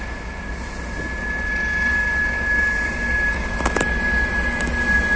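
Diesel freight locomotive approaching, its engine rumble growing gradually louder, with a steady high-pitched whine over it and one sharp metallic knock about three and a half seconds in.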